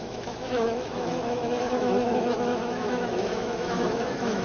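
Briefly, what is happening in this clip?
Angolita paper wasps (Polybia occidentalis) buzzing at their nest: many wingbeat tones overlapping and wavering in pitch.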